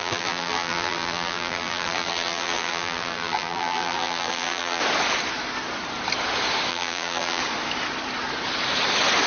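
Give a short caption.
Sea waves washing onto the shore.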